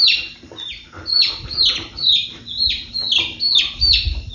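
A baby chick peeping over and over, each peep a high note sliding downward, about two a second.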